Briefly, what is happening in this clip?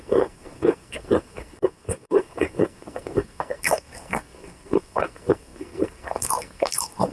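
Close-miked chewing and biting of a thick cookie: rapid small crunches and crackles in quick runs, with two brief breaks.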